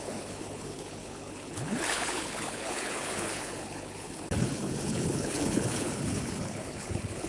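Water rushing and churning around a camera held underwater from a moving boat, with a steady low hum underneath. About halfway through, the hum gives way to a louder, rougher rumble of turbulent water.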